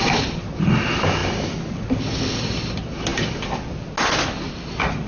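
Handling noise from working a wire hook and fingers in the filler neck of a Husqvarna 125B leaf blower's plastic fuel tank: soft rustling and scraping, with a sharp click a little past four seconds in and a smaller one about a second later.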